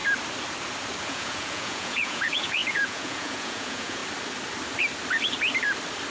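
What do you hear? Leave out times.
A small waterfall pours over rock into a pool with a steady rush of water.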